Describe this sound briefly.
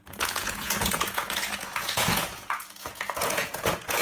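Clear plastic blister packaging crackling and crinkling as it is handled and pulled.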